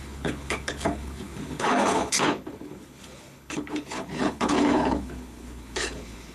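Rusty steel files being pushed about with pliers in a shallow plastic tray of liquid: short clicks and scrapes as the files rub and knock against the tray and each other, with two longer scrapes about one and a half and four and a half seconds in.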